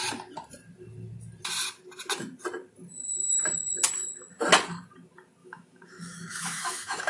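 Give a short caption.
Popsicle-stick wooden parts being handled and fitted together: light clicks, knocks and rubbing of wood on wood.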